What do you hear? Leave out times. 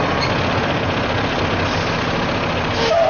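Dump truck's diesel engine running steadily while its raised bed tips out a load of sand, with a few sharp knocks and clanks from the truck body scattered through.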